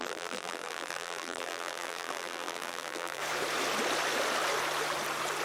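Small lake waves lapping and washing over a pebble shore, a steady watery wash that swells slightly and eases.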